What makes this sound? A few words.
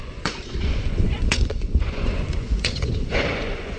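shotgun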